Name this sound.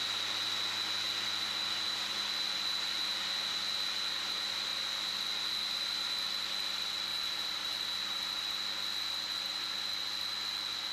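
combine engine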